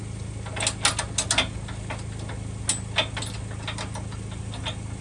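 Quick metallic clicks and clinks in a few clusters as the boat trailer's coupler and safety-chain hooks are handled at the hitch, over the steady low hum of a pickup truck engine idling.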